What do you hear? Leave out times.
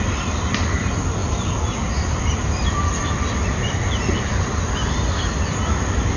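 Outdoor ambience: a steady high insect drone.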